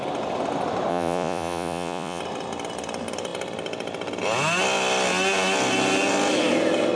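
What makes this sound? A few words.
chainsaw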